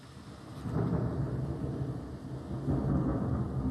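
Thunder during a storm: a low rolling rumble that swells about a second in and builds again around three seconds.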